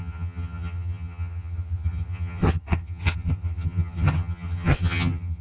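Harness-mounted camera on a beagle jostling as the dog moves: a steady low rumble of handling and movement noise, with a run of sharp knocks and rattles about halfway through that die away near the end.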